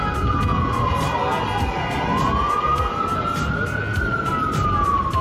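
Emergency vehicle siren in a slow wail, rising and falling in pitch twice, over the low rumble of city street traffic.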